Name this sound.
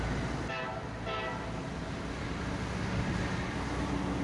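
truck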